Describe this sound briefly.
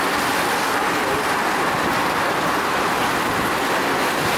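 Steady city street traffic noise.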